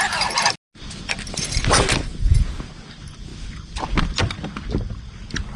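A cast on a baitcasting reel: the line hisses off the spinning spool for under a second. After a short gap come scattered sharp clicks and a few low knocks of fishing gear handled in the boat.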